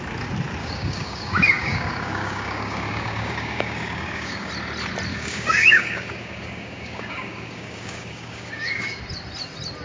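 Outdoor background with three short calls, the loudest about five and a half seconds in, and a steady low hum through the middle.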